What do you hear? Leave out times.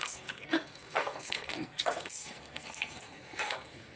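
A baby's mouth sounds while eating ghugute: short wet smacks and clicks.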